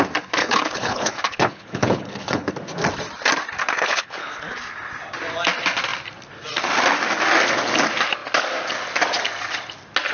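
Skateboard on rough pavement: many sharp clacks of the board popping and landing in the first half, then a longer stretch of wheels rolling, and one more sharp clack near the end.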